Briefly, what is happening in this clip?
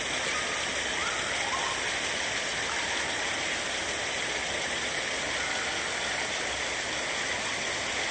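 Steady rushing of running water, an even, unbroken flow.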